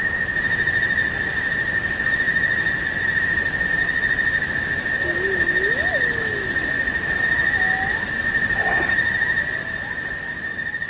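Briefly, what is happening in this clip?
A steady insect trill at one high pitch.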